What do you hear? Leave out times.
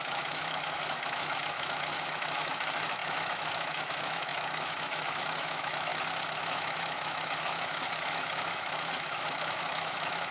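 Rolls-Royce Merlin supercharged V12 aero engine on a static test stand, running loud and steady just after starting, with its propeller turning.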